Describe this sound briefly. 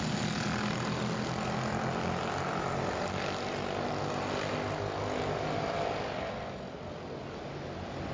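Engines of a small pack of mini modified-style race cars running together on an oval track, a buzzing mix of engine notes that rises and falls in pitch as the cars circle.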